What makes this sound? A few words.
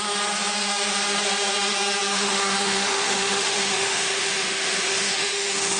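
motorcycle engine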